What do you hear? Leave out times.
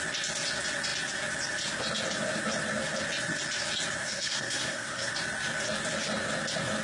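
Thin stream of water running steadily from a Kangen water ionizer's spout, with a cat lapping at it: a constant splashing hiss broken by frequent small, irregular wet clicks.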